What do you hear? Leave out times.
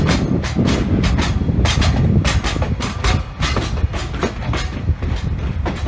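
Container freight train's wagons rolling past close by.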